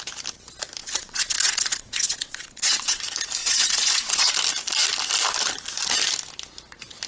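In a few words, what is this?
card pack wrapper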